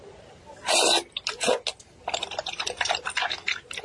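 Close-miked slurping of wide, sauce-coated flat noodles: a loud slurp about a second in and a shorter one soon after, then a quick run of wet sucking and chewing smacks.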